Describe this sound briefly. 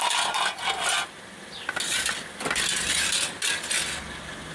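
A car tyre rolling over and crushing small plastic objects such as toys and a plastic bottle: bursts of cracking, crunching and clinking as they break, repeated several times with quieter gaps between.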